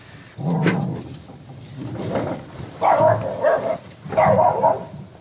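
A dog barking in about four bursts, alerting to something outside.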